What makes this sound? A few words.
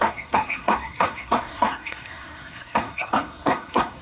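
taps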